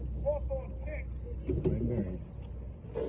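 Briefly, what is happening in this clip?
Untranscribed voices in short broken phrases, over a steady low rumble on the microphone, with a few sharp clicks.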